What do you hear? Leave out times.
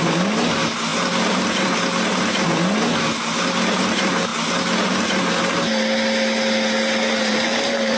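Crawler bulldozer's diesel engine running steadily under load as it pushes rock.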